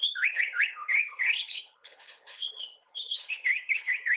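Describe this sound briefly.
Male white-rumped shama (murai batu) singing.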